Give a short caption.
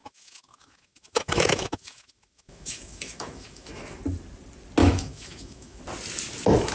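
Amber jars knocking as they are picked up and set down on a metal kitchen scale and the countertop, with rustling handling noise in between.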